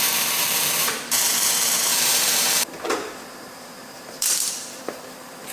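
MIG welder crackling through two welds, each about a second and a half long, then a few short crackling tacks as backing plates are welded into the pillars.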